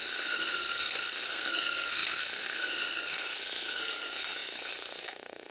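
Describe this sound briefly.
Small electric motor in a Tamiya four-speed crank gearbox whining as it drives a Lego Technic eight-legged walking robot, with the plastic gears and legs clicking as it walks on a wooden floor.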